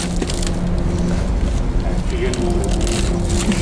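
A short, sharp crack right at the start as a buried witchcraft container is broken open, followed by quiet handling and scraping in the dirt over a steady low hum.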